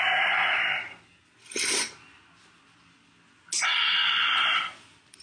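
A man breathing out heavily twice, each breath lasting about a second, with a short breath between them. These are exasperated sighs.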